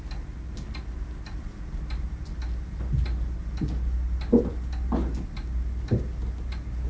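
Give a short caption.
A clock ticking steadily in a quiet room over a low hum.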